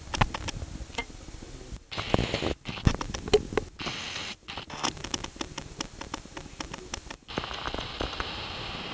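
Cardboard graham cracker box rustling and knocking irregularly as a Basenji with her head stuck in it moves around, the loudest knocks about three to three and a half seconds in. The sound cuts out briefly several times.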